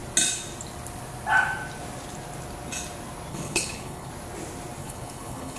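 Tableware tapping while eating: four short clicks and clinks of a spoon against bowls and plates, spread over a few seconds. One of them rings briefly.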